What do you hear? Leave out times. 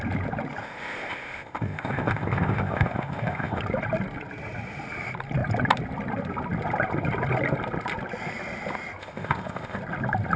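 Scuba diver breathing through a regulator, heard underwater.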